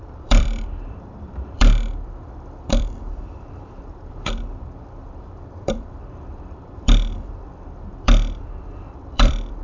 Sound effects > Objects / House appliances
Credit card twangs.